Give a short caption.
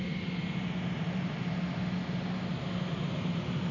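HVAC air-handling unit blower running: a loud, steady rush of moving air over a constant low hum.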